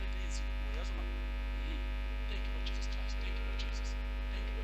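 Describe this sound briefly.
Steady electrical mains hum with faint, indistinct voices murmuring now and then.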